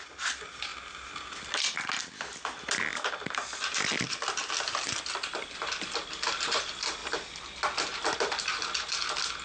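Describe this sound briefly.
Hard plastic parts of a Nina Ottosson dog treat puzzle clacking, rattling and scraping as a dog noses and paws at it, knocking its sliders and bone-shaped pieces about. Irregular knocks throughout.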